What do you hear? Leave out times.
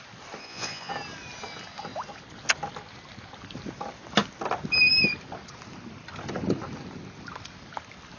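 Water lapping gently against a small boat's hull.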